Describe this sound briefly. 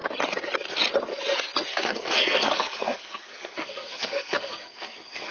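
Raccoon raiding a wooden nest box: irregular scraping, knocking and rustling of claws on the wood and in the nesting material.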